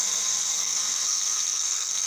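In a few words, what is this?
vacuum pump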